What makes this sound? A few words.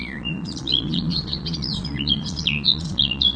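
birds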